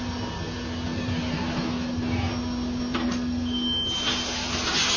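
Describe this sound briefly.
CNC milling machine running with a steady hum while machining a brass part.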